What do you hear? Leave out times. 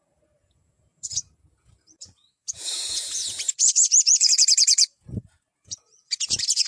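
Olive-backed sunbird singing.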